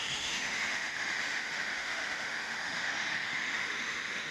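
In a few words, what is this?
stream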